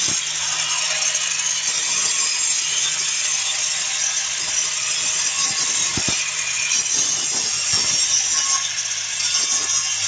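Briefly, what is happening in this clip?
Corded handheld grinder running against brick: a steady motor hum under a gritty, high-pitched grinding hiss that dips briefly a few times as the tool is worked along the surface.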